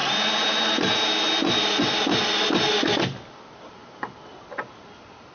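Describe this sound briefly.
Power drill driving screws into a wooden rafter board.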